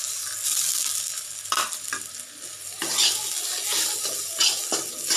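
Steel spatula stirring and scraping spiced sweet corn masala around a hot oiled kadai, the mixture sizzling as it is roasted, with a sharp clink of metal on the pan about one and a half seconds in.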